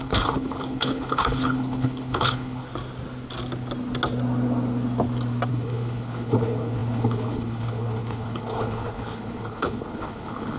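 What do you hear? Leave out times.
Scattered clicks and knocks of fishing rods, reels and tackle being handled and stowed in a boat.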